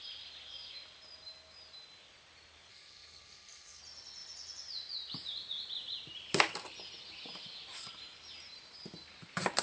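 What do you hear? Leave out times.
Kitchen knife chopping eggplant on a plastic cutting board.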